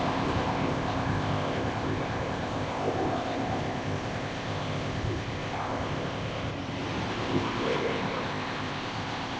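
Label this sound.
transit vehicle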